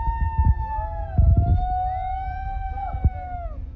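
Long held sung notes, several overlapping one another and each gently rising and falling in pitch, over low rumbling and a few thumps.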